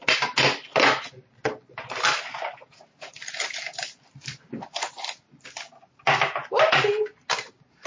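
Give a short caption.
Hockey trading card boxes and foil packs being handled and opened by hand: an irregular run of clicks, taps and crinkling wrapper noise.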